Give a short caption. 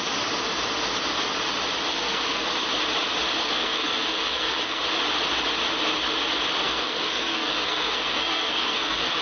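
Steady rushing cockpit noise of an A-10 Thunderbolt II in flight: airflow over the canopy and the whine of its twin General Electric TF34 turbofan engines.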